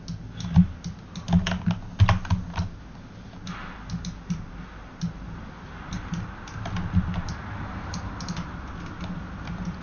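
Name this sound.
computer mouse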